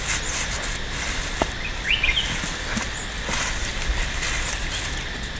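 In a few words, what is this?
ambience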